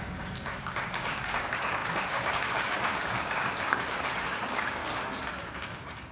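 Audience applauding a marching band's performance in a stadium, with dense clapping that dies away near the end.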